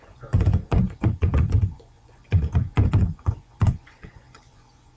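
Typing on a computer keyboard: two quick runs of keystrokes, each about a second and a half long, with a short pause between.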